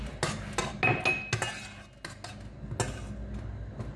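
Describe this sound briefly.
Kitchen clatter.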